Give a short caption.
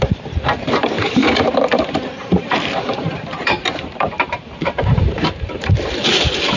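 A plastic bag rustling and crinkling as it is handled, with scattered clicks and knocks from things moved about on a wooden boat.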